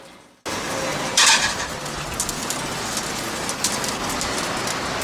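Chicken skewers sizzling on a dome-heated electric tabletop grill: a steady crackling hiss with small pops, starting after a brief drop-out, and a short louder burst about a second in.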